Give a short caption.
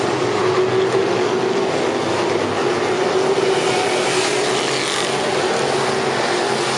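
A pack of asphalt modified race cars running at speed on an oval: loud, continuous engine noise, the pitch sweeping up and down several times as cars pass by and accelerate out of the turns.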